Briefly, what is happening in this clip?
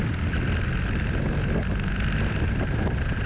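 Motorcycle riding along at road speed: wind rushes steadily over the microphone, mixed with the bike's engine and tyre noise.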